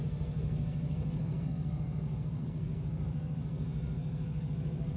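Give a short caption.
Chiltern Railways Class 68 diesel locomotive's V16 engine working hard as it hauls its coaches away, a deep steady engine note with a thin high whine.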